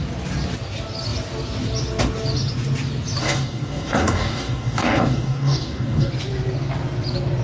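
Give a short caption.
Sparse clinks and knocks of metal spoons and pans over a quiet background.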